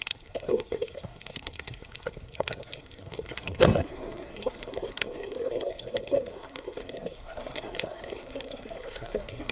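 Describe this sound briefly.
Water heard through a GoPro's waterproof housing underwater: muffled sloshing and bubbling as a snorkeler swims.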